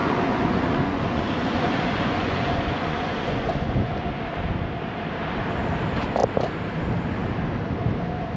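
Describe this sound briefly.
Steady rushing road and wind noise from riding a bicycle through city streets.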